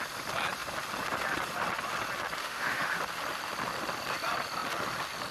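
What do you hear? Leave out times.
Wind rushing over the microphone mixed with the engine and road noise of a motorcycle being ridden along a paved road. The noise is dense and uneven, with no clear engine note standing out.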